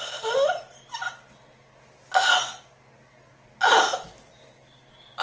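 A woman gasping sharply for breath three times, about a second and a half apart, acting out being unable to breathe.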